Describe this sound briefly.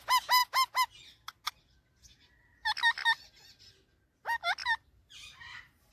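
Indian ringneck parakeet calling.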